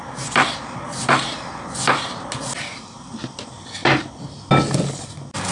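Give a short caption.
Kitchen knife slicing peeled potatoes thinly on a wooden cutting board.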